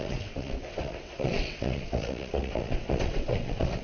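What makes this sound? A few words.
footsteps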